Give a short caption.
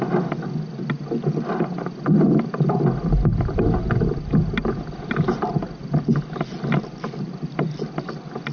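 Spinning reel being cranked against a hooked fish from a kayak, with irregular clicking and rattling of reel and tackle.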